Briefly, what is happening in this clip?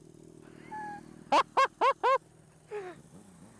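A motorcycle engine idling steadily.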